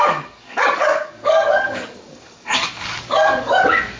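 A small dog barking: a string of short barks with brief pauses between them.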